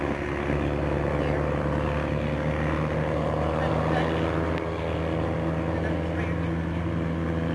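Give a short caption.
Engine and propeller of a single-seat gyrocopter running at a distance as it taxis: a continuous drone of several steady engine tones, its note shifting a little as it goes.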